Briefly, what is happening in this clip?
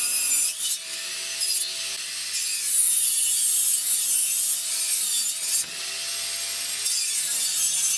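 Table saw running and ripping wood along the fence.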